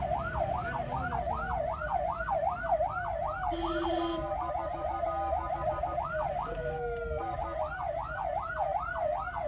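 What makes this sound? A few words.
siren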